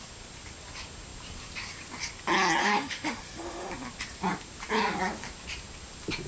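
Small dogs playing rough, vocalizing in about four short pitched outbursts from about two seconds in, the first the loudest.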